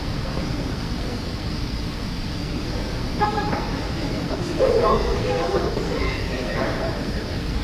Ascolto il tuo cuore, città, I listen to your heart, city. Several chapters **SCROLL DOWN FOR ALL RECORDINGS** - Early Saturday night with laughing students in the time of COVID19 Soundscape
"Early Saturday night with laughing students in the time of COVID19" Soundscape
Chapter CXXXVIII of Ascolto il tuo cuore, città. I listen to your heart, city
Saturday, October 31st 2020. Fixed position on an internal terrace at San Salvario district Turin.
Start at 00:37 a.m. end at 00:53 a.m. duration of recording 16’00”
Torino, Piemonte, Italia